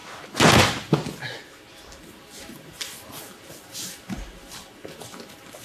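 Two judoka landing together on the tatami at the end of a soto makikomi throw: one heavy thud with a slap on the mat about half a second in. Faint shuffling follows as they get up.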